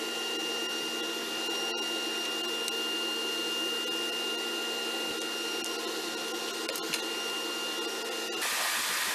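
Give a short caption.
Woodshop power tools and dust extraction running steadily, edited together from several clips.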